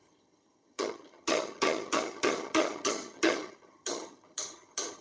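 Hand-held piezo gas lighter clicked over and over at a gas stove burner to light it: about a dozen sharp clicks, roughly three a second, starting about a second in.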